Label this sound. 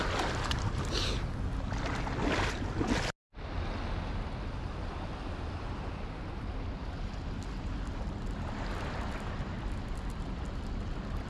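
water splashing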